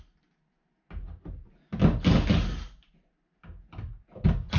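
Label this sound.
cordless drill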